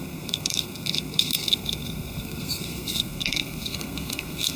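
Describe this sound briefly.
Metal tweezers ticking and scraping against a phone's plastic frame as double-sided adhesive tape is laid and pressed down over a flex cable: scattered light clicks.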